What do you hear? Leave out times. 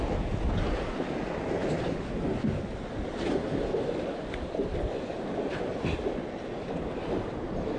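Small waves lapping at the water's edge.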